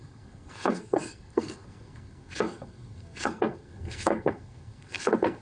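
Kitchen knife chopping through peeled gourd and striking a solid wooden chopping board: about ten sharp knocks at an uneven pace, often in quick pairs.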